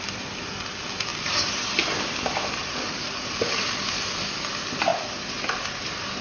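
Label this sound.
frying wok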